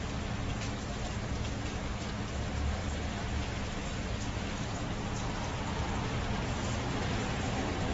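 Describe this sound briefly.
Steady rain falling on wet pavement and hard surfaces, with many scattered close drops ticking. A steady low hum runs underneath.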